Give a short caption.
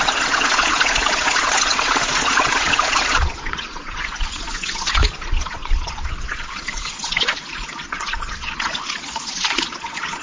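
Steady rush of river water.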